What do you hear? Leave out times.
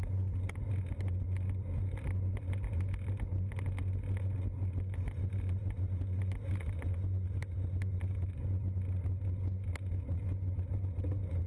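Steady loud rumble of road vibration and wind on a seat-post-mounted action camera as a bicycle rides along a concrete sidewalk, with small scattered knocks from the tyres and frame.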